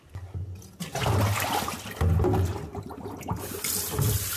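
Hands sloshing and scrubbing a raw beef tongue in a plastic basin of water, with splashes about a second in and again about two seconds in. Near the end the kitchen tap starts running onto it with a steady hiss to rinse it.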